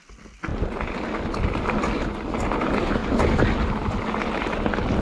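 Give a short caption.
Wind rushing over an action camera's microphone and mountain bike tyres rolling fast over a gravel trail, with many small clicks and knocks from the bike over bumps.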